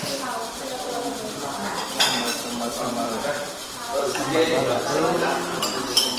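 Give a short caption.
Serving spoons and plates clinking against metal trays and ceramic bowls as food is scooped at a buffet, a few sharp clinks standing out over voices in the room.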